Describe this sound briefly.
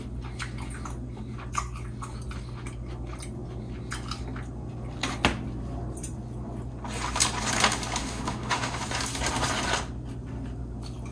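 A person chewing and biting fast food, with scattered crunchy clicks.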